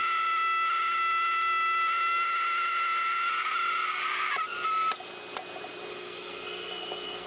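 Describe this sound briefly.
A Sharp Twin Energy vacuum cleaner being broken apart.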